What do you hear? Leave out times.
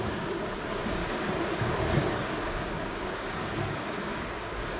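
Fast-flowing canal water rushing steadily past the bank.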